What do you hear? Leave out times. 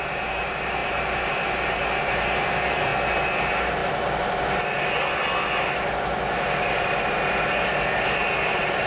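Bridgeport Series II Special milling machine running, with the Bridgeport power feed motor driving the table along its ways; a steady machine hum.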